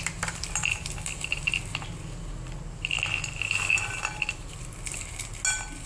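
Roasted peanuts rubbed and stirred by hand in a ceramic bowl to loosen their skins: a faint, constant clatter of nuts clicking against each other and the bowl, with one sharper clink near the end.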